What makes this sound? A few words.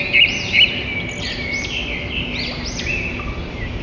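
bird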